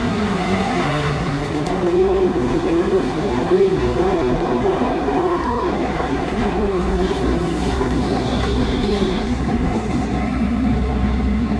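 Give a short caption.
Diesel railcar running along the line, heard from the driver's cab: a steady engine and transmission hum over wheel-on-rail rumble.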